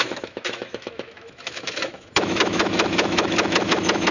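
Scattered gunshots, then a little over two seconds in a long burst of automatic fire at a steady rapid rate from a Browning M2 .50-calibre heavy machine gun.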